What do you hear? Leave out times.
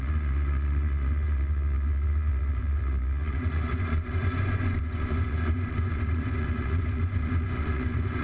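Motorcycle engine running steadily at road speed, its note shifting a few times as the throttle or gear changes.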